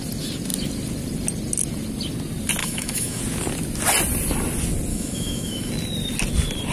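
Spinning reel casting and retrieving: a swish of the cast about three and a half seconds in, a sharp click about six seconds in as the bail arm snaps shut, then the reel starts whirring steadily as the handle is cranked near the end.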